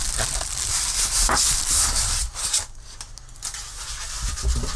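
Polystyrene foam packing and plastic wrap being handled and pulled out of a cardboard box: scraping, rubbing and rustling, louder in the first three seconds and quieter after.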